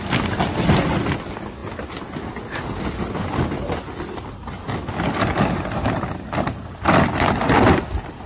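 Intermittent rustling and scuffing from hands working garden soil and handling a plastic sack, growing louder near the end.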